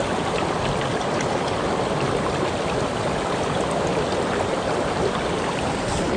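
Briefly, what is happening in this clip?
Small mountain brook running over rocks: a steady, even rush of water close by.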